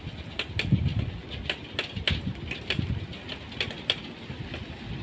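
Footsteps crunching on a sandy path, about two sharp steps a second, over an uneven low rumble and light outdoor hiss.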